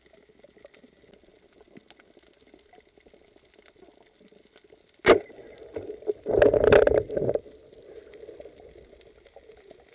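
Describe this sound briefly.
Underwater noise on a night spearfishing dive: a muffled water hiss with scattered clicks.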